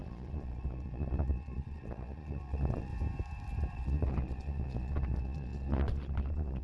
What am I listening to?
Soundscapes > Nature
A gale force wind is blowing through an empty warehouse in New Jersey at night, making an eerie high-pitched soundscape. I recorded on my Samsung phone so you will hear wind noise in the recording from the mic on the phone. Maybe you can cut around it, I will try eventually to do that.